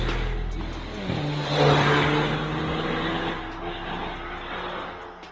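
Mercedes-Benz GLB 250's turbocharged 2.0-litre four-cylinder engine through a de-cat turbo-back valved exhaust, the car driving away after passing. The engine note drops about a second in, swells, then fades near the end.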